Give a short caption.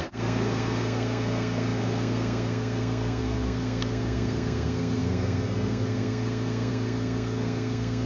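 Inside an old streetcar.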